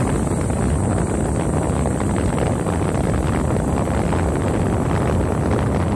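Steady wind rumble on the microphone of a moving vehicle, with the vehicle's engine running under it.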